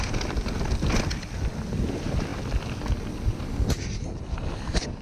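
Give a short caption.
Mountain bike riding fast down a dirt trail: wind buffeting the microphone over the rumble of the tyres on the ground, with frequent sharp rattles and knocks from the bike over bumps.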